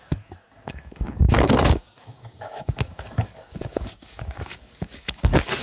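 Handling noise from a handheld camera being gripped and moved: irregular knocks, taps and rubbing on its microphone, with two louder scraping rushes about one and a half seconds in and near the end.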